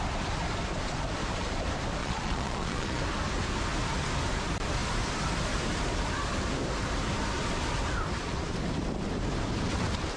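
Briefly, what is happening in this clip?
Rushing water and an inner tube sliding down an enclosed Polin tube waterslide.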